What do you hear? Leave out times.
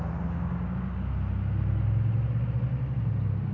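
Road traffic passing.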